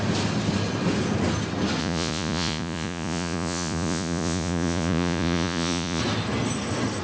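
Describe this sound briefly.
Freight cars of a manifest train, tank cars and flatcars, rolling past at close range: a steady loud rumble of steel wheels on rail with clickety-clack over the rail joints. Thin, high wheel squeals come and go.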